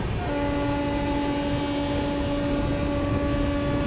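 Running noise of a moving passenger train, with a train horn sounding one long, steady note from about half a second in.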